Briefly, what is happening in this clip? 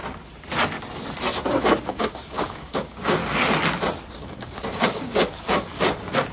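Corrugated plastic electrical conduit being pushed by hand through the holes of hollow ceramic bricks.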